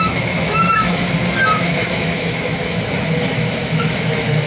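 Interior running noise of a Class 323 electric multiple unit travelling at speed: a steady low rumble of wheels on rail, with a few short high squeaks in the first two seconds.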